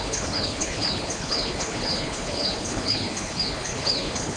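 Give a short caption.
A small bird calling, faint and high.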